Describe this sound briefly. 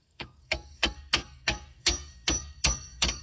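Hammer striking metal at a car's bared front brake (rotor and caliper).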